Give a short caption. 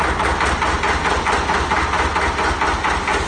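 Vintage tractor diesel engine running at idle.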